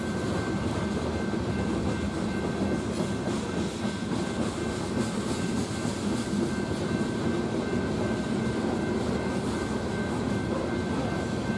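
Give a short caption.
Covered hopper cars of a freight sand train rolling steadily past, with a continuous rumble and wheels clacking over the rail joints. A thin steady high tone rings over the noise.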